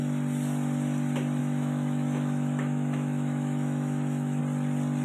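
Homemade wooden grass chopper driven by a 125-watt electric motor, running steadily with no grass being fed: a steady hum with a few faint ticks.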